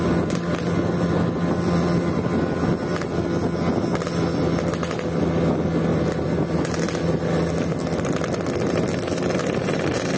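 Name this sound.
motorcycle engine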